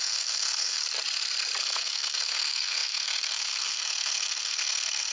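Wire balloon whisk scraping and swishing steadily around a mixing bowl of egg yolks, sugar and cornstarch as warm milk is whisked in to temper the yolks, a continuous hissy scraping.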